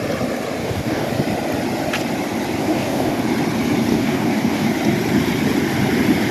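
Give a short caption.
Wind buffeting an open microphone.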